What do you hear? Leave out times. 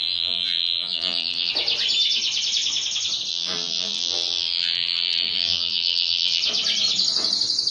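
Domestic canary singing.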